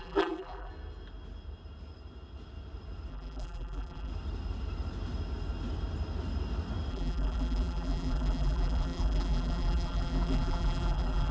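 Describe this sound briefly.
Train horn sounding two short blasts.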